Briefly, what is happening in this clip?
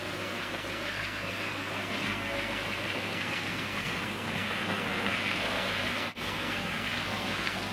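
Model diesel locomotive running on a model railway layout: a steady whirr of its small electric motor and wheels on the track, over a low steady hum.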